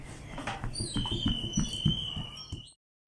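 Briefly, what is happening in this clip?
Hands patting and pressing a sheet of dough on a wooden board: a run of soft, irregular taps and thumps.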